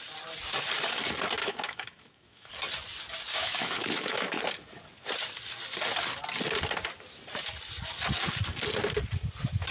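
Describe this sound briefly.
Shovel scraping into sand and gravel and tipping it onto a wire-mesh sieve, with stones clinking and sand hissing through the mesh over a wheelbarrow.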